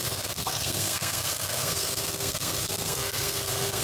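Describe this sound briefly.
Besan-battered fish pieces deep-frying in hot ghee in a kadhai: a steady sizzle full of small crackling pops.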